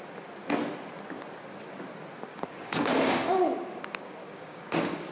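Hand-pump spray bottle squirting water: three short hissing sprays about two seconds apart, the middle one the loudest and longest.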